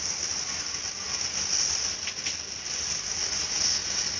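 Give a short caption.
A large pile of burning matchsticks hissing steadily.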